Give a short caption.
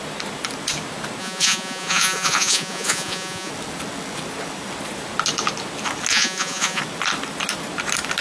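Scattered small clicks and light taps of a pen-sized laser pointer being handled, its cap and battery section unscrewed and fitted back together.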